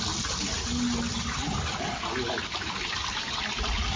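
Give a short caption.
Milk being dumped from a dairy bulk tank, pouring steadily into a slurry pit.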